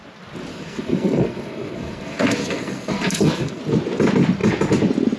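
Ryobi riding mower rolling backward down metal loading ramps: low rumbling with a run of knocks and clanks, the loudest about two and three seconds in.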